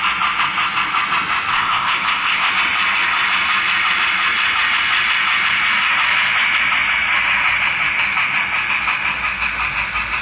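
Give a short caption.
Sound decoder (SoundTraxx Tsunami) in an N scale 2-6-0 Mogul steam locomotive model playing steady rhythmic steam exhaust chuffs through a small sugar-cube speaker in the tender.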